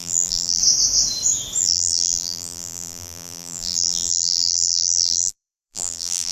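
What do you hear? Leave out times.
Songbirds singing in quick, high phrases in a forest, loudest in the first part, with a few faint footsteps on the forest floor.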